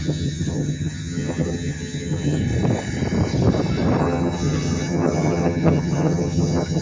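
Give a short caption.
Two standing steam locomotives hissing steam.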